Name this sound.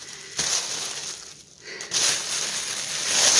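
fabric rustling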